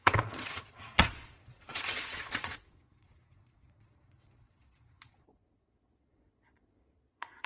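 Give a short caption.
Metal baking tray scraping and clattering on the oven rack as it is pulled out of the oven.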